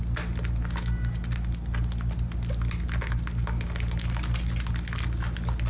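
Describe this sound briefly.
Soapy hands working a bar of cocoa butter soap into a thick lather: continuous wet squishing with a dense, fine crackling of foam. A steady low hum runs underneath.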